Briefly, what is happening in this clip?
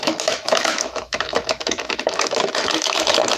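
Clear plastic blister packaging crinkling and crackling in quick clicks as hands work a small action figure out of its tray.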